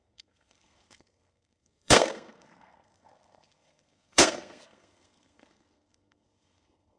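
Two shotgun shots about two seconds apart, each a sharp crack with a short trailing echo.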